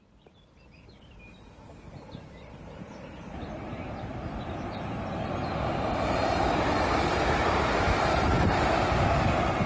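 ÖBB Cityjet electric multiple unit (class 4746, a Siemens Desiro ML) approaching and running past, its running noise swelling steadily to a peak in the last few seconds, with a few low thumps from the wheels. Faint bird chirps are heard early on, before the train noise builds.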